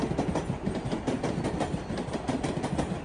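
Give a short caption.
A New York City Subway 7 train of R188 cars passes on the elevated steel structure.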